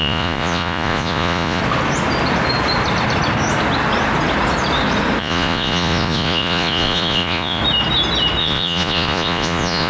L'Aquila, Villa Comunale - 2017-05-22 10-Villa Comunale